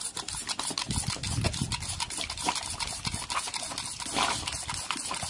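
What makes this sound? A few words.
dog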